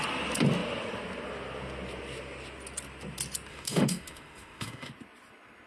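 Wire strippers snapping shut on a car door's wiring harness: two sharp clicks about three seconds apart and some smaller ticks as the wires are handled. Under them is a rushing noise that swells early on and fades out near the end.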